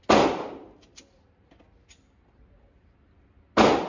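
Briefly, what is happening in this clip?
A 9mm handgun firing a string of shots that echo off the walls of an indoor range.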